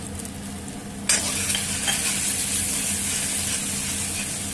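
Ground spices frying in hot oil in a metal kadai as a spoon scrapes them in from a plate and stirs them. About a second in, a loud steady sizzle starts suddenly and keeps on while the spices are stirred.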